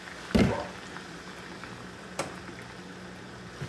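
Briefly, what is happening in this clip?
Warm water poured into a hot pan of shredded cabbage.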